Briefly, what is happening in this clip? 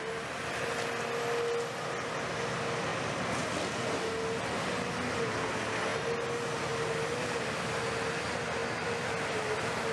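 Cat 340F UHD high-reach demolition excavator working under load, its Cat C9.3 diesel and hydraulics running with a steady whine, while its jaw breaks concrete from a building's upper floors.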